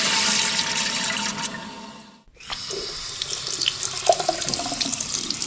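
Bathroom tap water running, fading out about two seconds in. After a brief gap a second, quieter stream of running water begins, with small splashes and drips.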